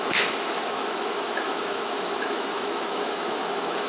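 A single sharp click about a third of a second in, then a faint steady hum of room tone.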